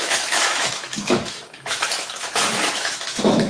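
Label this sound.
plastic wrapper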